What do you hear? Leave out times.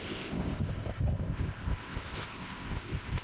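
City bus driving through traffic, heard from aboard: a steady low engine rumble with road and traffic noise, and a thin steady whine running through it.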